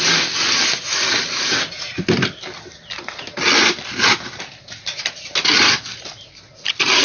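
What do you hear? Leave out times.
Rasping scrapes of a plastering trowel working wet cement render onto a concrete-block wall.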